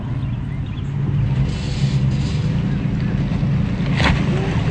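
Bass boat's outboard motor idling with a steady low hum as the boat eases toward its trailer at the ramp, with one sharp knock about four seconds in.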